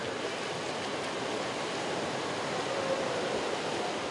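Steady splashing and rushing of pool water churned up by a swimmer's strokes.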